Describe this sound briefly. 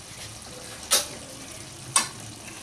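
A spoon clinking and scraping against a non-stick kadai and a glass serving bowl as chicken curry is spooned out.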